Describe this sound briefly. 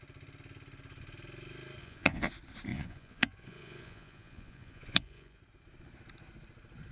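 A Racer enduro motorcycle's single-cylinder engine running as it rides a rough, rutted dirt track.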